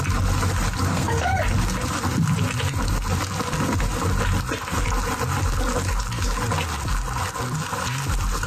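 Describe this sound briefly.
Eggs frying in hot oil in a nonstick frying pan: a steady crackling sizzle with many small spatters, a rain-like sound.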